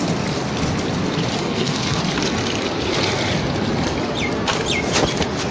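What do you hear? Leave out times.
Steady outdoor background hiss.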